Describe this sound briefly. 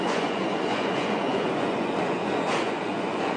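R160 New York subway train running into the station past the platform: a loud, steady rumble of steel wheels on rail.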